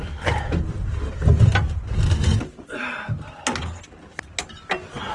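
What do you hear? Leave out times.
Knocks, clacks and scraping of sheet-metal parts being handled: a loader's steel panel and the replacement AHC control module box being worked into place.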